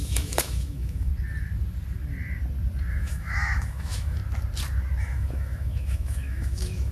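Crows cawing repeatedly, short calls about once a second with one louder call in the middle, over a steady low rumble. A few sharp clicks near the start.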